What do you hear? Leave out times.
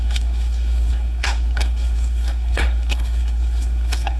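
Tarot deck being shuffled by hand.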